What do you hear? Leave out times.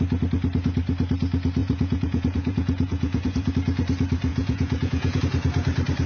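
Yamaha Sniper 150 single-cylinder four-stroke engine running through a NOB1 Titan series aftermarket muffler, idling steadily with an even exhaust beat.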